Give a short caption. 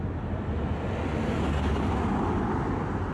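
Roadside traffic noise: a vehicle passing on the road.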